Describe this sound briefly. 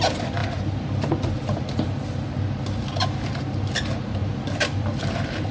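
Gloved hand tossing and squeezing sliced chayote in a plastic mixing bowl: irregular soft knocks of the slices against the bowl.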